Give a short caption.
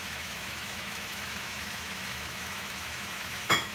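Raw pork belly cubes sizzling steadily in a hot pan as they begin to fry.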